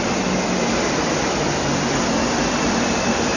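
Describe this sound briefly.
Montreal Metro AZUR rubber-tyred train pulling into the station: a loud, steady run of the passing cars, with tones that fall in pitch and fade as the train slows to a stop.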